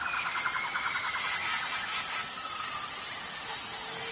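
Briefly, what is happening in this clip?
Birdsong over a steady high-pitched whine.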